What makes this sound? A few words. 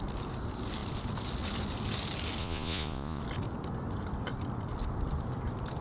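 backpack rustling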